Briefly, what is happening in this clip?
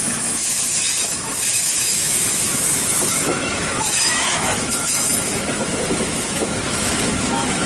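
Passenger coaches of an Indonesian train rolling past close by: a steady, loud rumble of steel wheels on rail with clattering over the rail joints and a faint wheel squeal at times.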